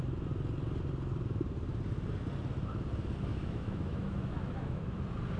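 A motorbike engine running steadily at low riding speed, heard from the rider's seat among other motorbikes in traffic.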